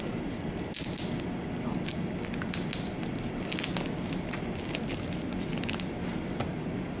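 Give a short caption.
Raw shrimp being peeled by hand: irregular sharp crackles and clicks of shells snapping off and cling film crinkling, over a faint low hum.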